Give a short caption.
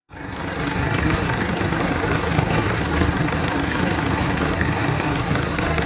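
Backhoe's diesel engine running steadily.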